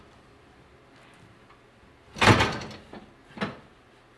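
Two clanks of steel rear-suspension parts being shifted under a car. The first, about halfway through, is loud and rattles for about half a second. The second, a second later, is shorter and quieter.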